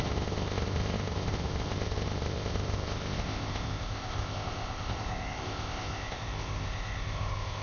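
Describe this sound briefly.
Honda X-ADV 750 motorcycle running at low road speed, picked up by a microphone in the front fork tunnel: a low engine hum with a thin whine above it that the owner puts down to the transmission.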